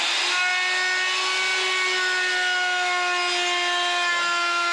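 Electric wood router running at speed at a steady pitch, its bit cutting into a wooden door panel.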